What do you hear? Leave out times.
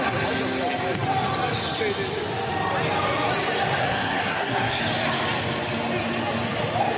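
Live indoor basketball: a ball bouncing on the hardwood court amid players' calls and spectators' voices, echoing in a large sports hall.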